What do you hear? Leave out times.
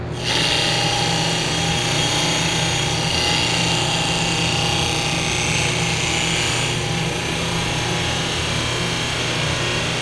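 Bench buffer running with a steady hum.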